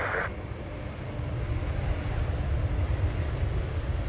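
Low rumble of a jet airliner's engines, growing steadily louder from about a second in.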